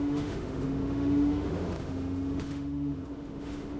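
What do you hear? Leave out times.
An Alexander Dennis Enviro400 double-decker bus on a Trident chassis running along the road, heard from inside on the upper deck: a steady drivetrain hum that wavers slightly in pitch, over continuous low road and engine rumble.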